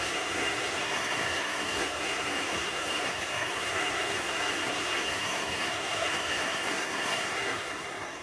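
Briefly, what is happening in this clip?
Vacuum cleaner motor running steadily with a high whine, pulling air through a vacuum-forming table to draw a PETG sheet down over the moulds.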